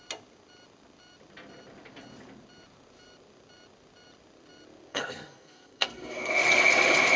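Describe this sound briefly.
Scattered knocks and taps.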